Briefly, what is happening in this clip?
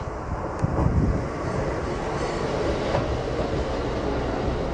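Kotoden electric train pulling into the station.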